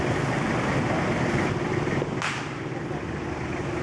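Crowd chatter and street traffic, with one sharp crack about two and a half seconds in.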